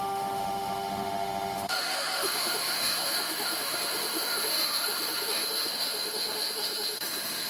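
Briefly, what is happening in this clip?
Irregular knocks and scrapes of a heavy wooden log being shifted on a workbench.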